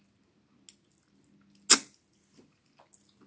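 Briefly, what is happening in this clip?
Close-up chewing and wet mouth sounds of a person eating chicken afritada and rice by hand: soft smacks and small clicks, with finger-licking.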